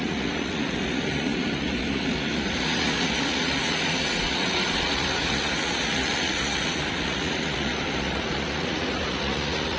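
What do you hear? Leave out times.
Electric multiple-unit commuter trains running along the platform track.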